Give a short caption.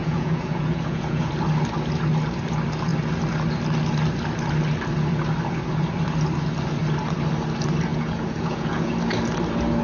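Apple cider vinegar pouring from a plastic jug into glass jars of chopped vegetables.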